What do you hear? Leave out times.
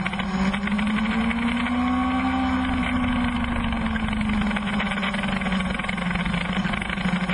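Kawasaki ZX-12R inline-four sport bike engine at speed, heard from on board over heavy wind rush.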